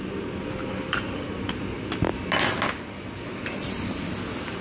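Light metallic clicks and clinks of an Allen key against the sensor's metal mounting as it is tightened, with a louder cluster of clinks about two and a half seconds in.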